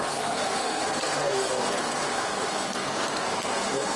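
Black bean sauce with diced beef and vegetables bubbling in a wok, a steady sizzle. A metal ladle stirs it, knocking against the wok with one loud clack just after the start and a few lighter clicks later.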